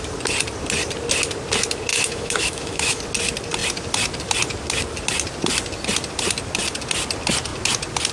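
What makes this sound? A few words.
vegetable peeler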